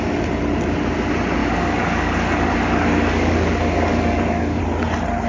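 Outdoor air-conditioner condenser unit running: a steady machine hum with a few steady tones.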